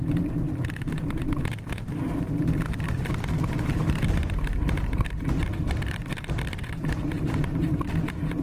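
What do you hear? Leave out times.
Mountain bike on a fast dirt-track descent: steady wind noise on the camera microphone over constant rattling and the crunch of tyres on loose ground.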